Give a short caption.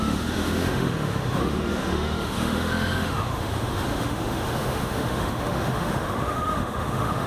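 A vehicle engine running with a steady low drone, its pitch sliding up and down.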